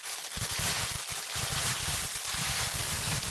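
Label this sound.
plastic bag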